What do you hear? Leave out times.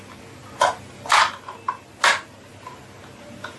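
Glass marbles rolling down a carved wooden zigzag track, clicking against the wood and against each other. Scattered single clicks give way to several clattering runs.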